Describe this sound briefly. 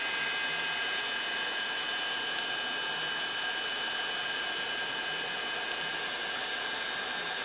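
A 1,500-watt Mastercraft heat gun running steadily, its fan blowing a constant rush of hot air with a steady high whine.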